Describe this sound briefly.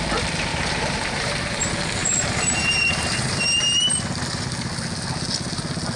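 Small truck's engine running steadily under load as the truck crawls through deep mud, a low, even engine drone.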